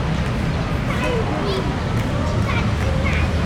忠義廟, Luzhou Dist., New Taipei City - Children and birds singing
In the square in front of the temple, Children and birds singing
Rode NT4+Zoom H4n
New Taipei City, Taiwan